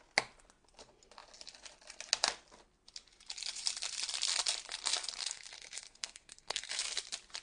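A few sharp clicks and crackles as the cardboard toy pack is pulled open, then a purple foil blind bag crinkling steadily as it is handled and torn open.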